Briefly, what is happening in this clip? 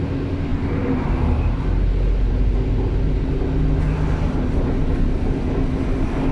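Diesel engine and running noise of an Enviro400 double-decker bus heard from the upper deck as it drives.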